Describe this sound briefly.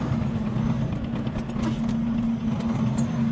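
Semi truck's diesel engine idling steadily, a low even hum.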